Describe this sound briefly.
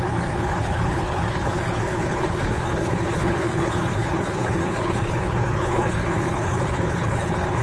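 Semi truck's diesel engine idling steadily with an even, unchanging hum.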